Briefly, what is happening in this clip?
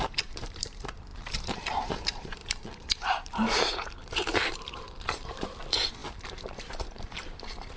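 Close-miked eating of braised pig's trotters: a steady run of wet chewing, biting and mouth clicks.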